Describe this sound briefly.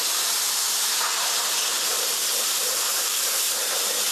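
Electric pressure washer spraying through a wide fan nozzle, a steady loud hiss of water spray.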